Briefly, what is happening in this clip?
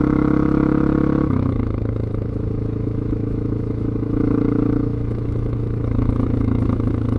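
2002 BMW F 650 GS single-cylinder engine running through a Scorpion slip-on exhaust while riding at road speed. Its pitch climbs slowly under throttle in several long stretches, dropping back sharply between them.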